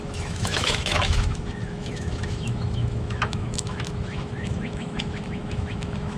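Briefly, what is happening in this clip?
Wild birds calling with many short chirps, over a faint steady hum.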